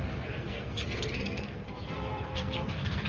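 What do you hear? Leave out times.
Budgerigars chirping.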